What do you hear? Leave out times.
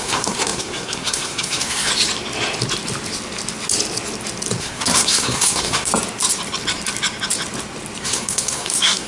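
Several Yorkshire terriers playing and chasing on a hardwood floor: irregular clicking and pattering of paws on the wood, with dog panting.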